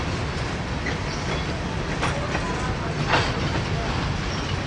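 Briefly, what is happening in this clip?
Freight train tank cars rolling past at speed: a steady rolling rumble with wheels clacking over the rails.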